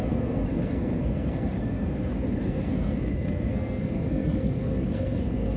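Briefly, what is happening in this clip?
Steady low roar of cabin noise inside a jet airliner during its descent to land.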